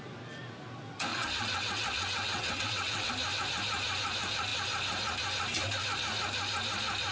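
Starter motor cranking the rebuilt Volvo B20 four-cylinder engine, cutting in about a second in with a steady, even rhythm. The engine turns over without catching, because fuel has not yet reached the SU carburettors.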